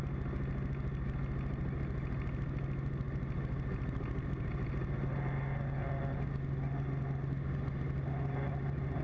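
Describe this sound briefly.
Robinson R44 helicopter's piston engine and rotors heard from inside the cabin.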